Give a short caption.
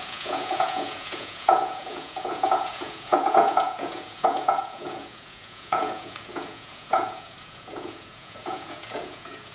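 Sliced onions frying in oil in a pan, with a steady sizzle.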